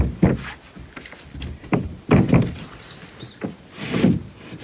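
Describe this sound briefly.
Knocks and thumps of a sheet of OSB being handled and laid down on a wooden platform deck, mixed with footsteps on the boards. The knocks come irregularly.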